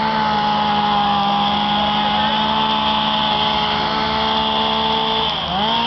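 A steady motor hum, one held tone with overtones, that dips in pitch briefly about five and a half seconds in and comes back up.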